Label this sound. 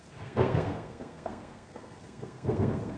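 thunderstorm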